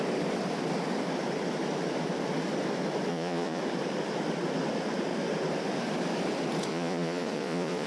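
Mountain river rapids rushing over rocks close by, a steady rush of whitewater with the river running high.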